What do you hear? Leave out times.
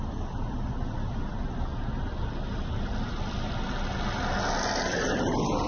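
Steady low rumble of highway traffic at a crash scene.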